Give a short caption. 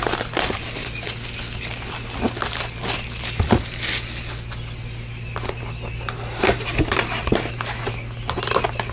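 A Panini Absolute Basketball hobby box being handled and opened: crinkling and tearing of its wrapping, with scattered sharp taps and rustles at irregular moments, over a steady low hum.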